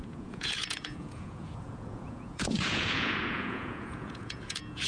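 A single rifle shot from a 6.5 Creedmoor bolt-action rifle with a muzzle brake, about two and a half seconds in, its report echoing away over the next second and a half. A few sharp clicks come before and after it.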